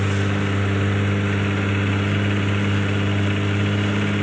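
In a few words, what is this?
boat engine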